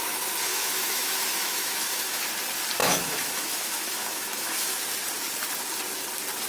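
Beaten egg with chopped onion sizzling steadily in a hot oiled frying pan, just poured in. One sharp knock about two and a half seconds in.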